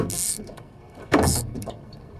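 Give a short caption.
Spinning reel on a fishing rod whirring in about seven short bursts, evenly spaced.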